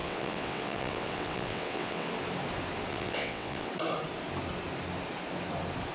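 Two sharp knocks, less than a second apart and the second louder, of a heavy butcher's cleaver striking a round wooden chopping block, over a steady background hum.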